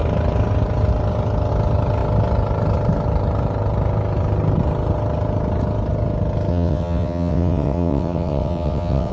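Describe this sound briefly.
A small boat's engine running steadily.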